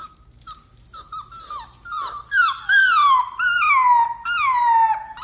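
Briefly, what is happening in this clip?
Five-week-old Entlebucher puppies whimpering.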